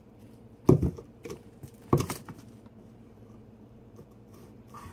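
Two sharp knocks about a second apart, each followed by a short scrape, then a few light clicks and a fainter rustle near the end: a cat wand toy and its lure being jiggled against a cardboard box on carpet.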